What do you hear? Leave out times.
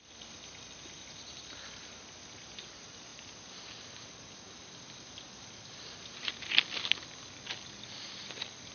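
A steady, high-pitched chorus of insects in summer woods.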